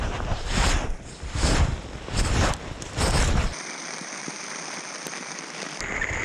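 Repeated heavy thumps of someone jumping on a hail-covered trampoline, heard through a body-worn GoPro, about one every 0.8 s and five in all. Near 4 s they stop and a steady, quieter hiss follows.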